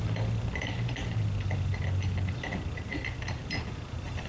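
Light, irregular metallic clicks and ticks of small carburetor parts being handled and fitted against a Tillitson Model X carburetor body.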